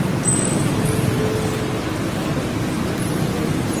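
Steady low outdoor background rumble with no clear events. A few faint, short high-pitched tones sound over it.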